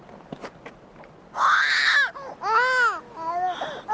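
Baby crying to be fed: three loud cries, each rising and then falling in pitch, the first one raspy, starting about one and a half seconds in.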